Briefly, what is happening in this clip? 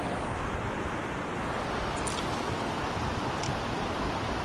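Steady rush of river water pouring over a spillway and running over rocks.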